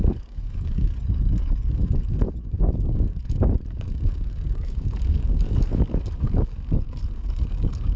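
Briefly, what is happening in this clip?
Mountain bike rolling fast over a rocky trail, its tyres and frame rattling and knocking over the stones.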